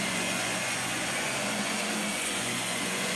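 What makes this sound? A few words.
vacuum cleaner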